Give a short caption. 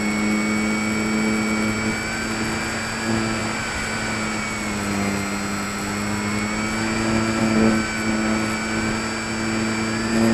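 Electric brushless motor and propeller of a HobbyKing Walrus RC glider droning in flight, as picked up by a wing-mounted keychain camera.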